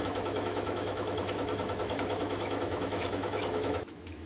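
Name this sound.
spray gun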